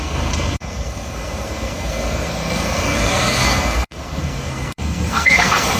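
Cars driving past on a road, with engine and tyre noise, in several short cuts. One engine revs up, its note rising in the middle, and a short high-pitched sound comes near the end.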